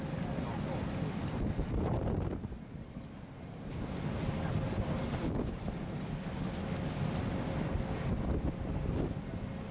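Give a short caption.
Wind blowing hard on the microphone: a loud, gusty low rumble that rises and falls.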